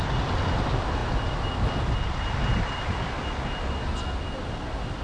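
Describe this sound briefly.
Car driving along a road.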